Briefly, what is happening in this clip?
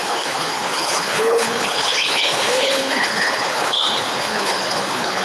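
Forest ambience.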